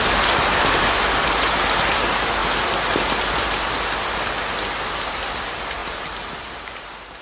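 Steady rain with many fine drop ticks, fading slowly and dying away to silence at the very end.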